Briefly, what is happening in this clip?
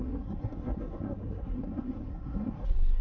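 Wind buffeting the microphone of a hood-mounted camera on a moving vehicle, over a steady rumble of road noise.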